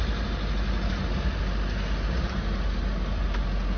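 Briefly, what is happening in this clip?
Engine and road rumble of a moving vehicle on a highway, loud and low throughout.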